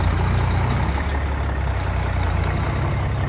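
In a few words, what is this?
truck engine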